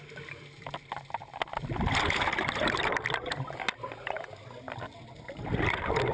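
Scuba diver breathing through a regulator underwater: two bursts of bubbling, gurgling exhaust about three and a half seconds apart, with scattered sharp clicks between.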